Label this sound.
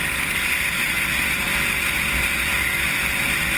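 motorcycle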